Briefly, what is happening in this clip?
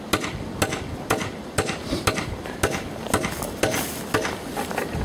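Hammer driving nails into a wooden fence rail.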